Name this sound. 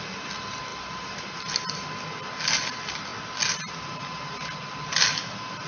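plastic beads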